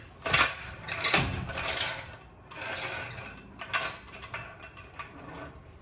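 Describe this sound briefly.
Irregular metallic clanks, rattles and clicks as a floor jack is handled and rolled across a concrete floor under a pickup's front end.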